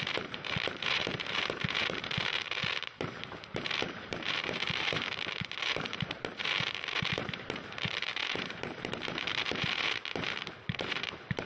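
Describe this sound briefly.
A 100-shot, 2 cm-bore fireworks cake firing in rapid succession.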